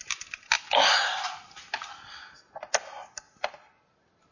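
Sharp plastic clicks, several over a few seconds, with a scraping rub about a second in, as the 2015 Acura TLX's honeycomb grille is pressed into the bumper cover to seat its edge on the lip.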